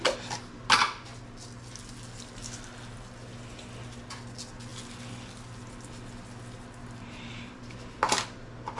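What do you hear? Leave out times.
Kitchen handling while raw shrimp are salted by hand: a few brief taps and knocks from the plastic salt container and hands on the counter.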